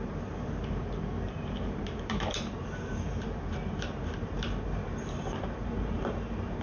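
Scattered small clicks and taps of a screwdriver and wire being worked into the terminals of a magnetic contactor, the sharpest a little under two and a half seconds in, over a steady low hum.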